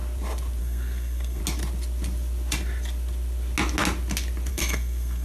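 Scattered light clicks and taps of small tools and plastic parts being handled on a work mat while a thermometer's plastic case and circuit board are taken apart with small screwdrivers. A cluster of sharper clicks comes about four seconds in.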